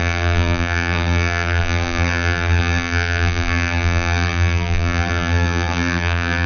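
Yamaha YZ250F four-stroke single-cylinder dirt bike engine being ridden hard, its revs rising and falling with the throttle and gear changes. The revs climb sharply about six seconds in.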